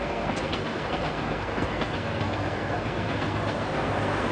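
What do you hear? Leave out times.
Steady low rumble of outdoor background noise, with scattered light clicks and taps.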